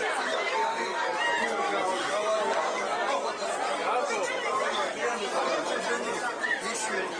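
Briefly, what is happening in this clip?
Crowd of guests chatting, many voices talking over one another at a steady level.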